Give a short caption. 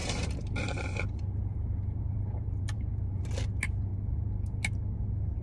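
Ice rattling and clinking in a plastic iced-drink cup as it is sipped and handled.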